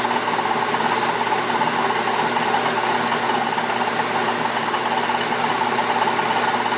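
Metal lathe running steadily at speed, its four-jaw chuck spinning, while a center drill in the tailstock chuck is fed into an aluminum block to start a hole. An even machine hum with a steady mid-pitched tone that does not change.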